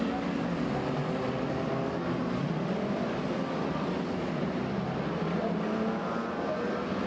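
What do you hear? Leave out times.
A pack of speedway stock cars racing around a dirt oval, their engines revving up and down as they lap.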